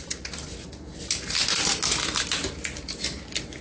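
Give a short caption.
Foil Pokémon booster pack being crinkled and torn open.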